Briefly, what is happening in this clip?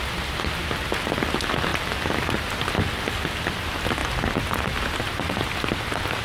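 Steady rain pattering on an umbrella held overhead, a dense patter of individual drops striking the canopy.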